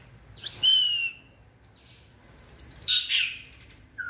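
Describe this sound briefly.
White-rumped shama singing.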